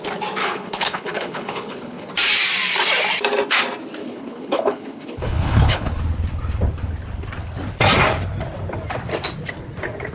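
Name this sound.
clamps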